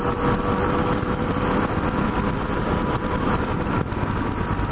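Yamaha FJ-09's three-cylinder engine running at steady road speed, with wind rushing over the microphone. The sound holds steady without revving up or down.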